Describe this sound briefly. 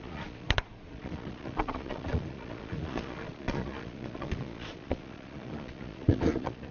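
Irregular clunks, knocks and scraping as a hot tub jet pump is fastened back down and its plastic pipe unions are tightened by hand.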